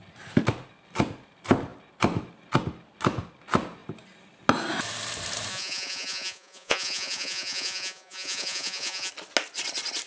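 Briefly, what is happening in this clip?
Kitchen cooking sounds.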